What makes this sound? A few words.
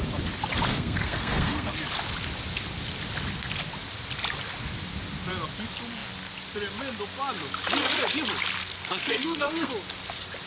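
cast net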